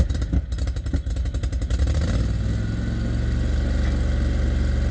Sound effects > Other mechanisms, engines, machines
A Scag V-Ride III Fuel Injected lawnmower starting and driving away.